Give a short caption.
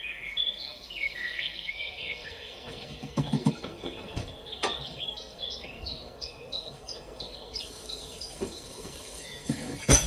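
Birds chirping and twittering throughout, with a few sharp clicks and knocks of a spatula in a nonstick pot.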